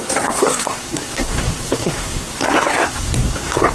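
Footsteps crunching over gritty concrete and dirt, with irregular clicks and scrapes in two clusters and a couple of dull thuds.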